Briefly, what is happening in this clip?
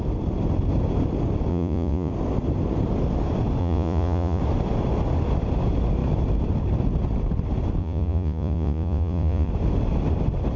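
Steady rushing of airflow over a Bergfalke glider in flight, heard as heavy wind buffeting on a camera mounted on the outside of the fuselage.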